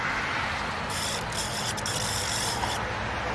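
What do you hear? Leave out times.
Zebra butterfly making high, scratchy rasping sounds in short bursts.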